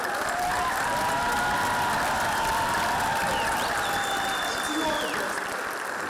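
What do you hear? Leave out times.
Theatre audience applauding steadily.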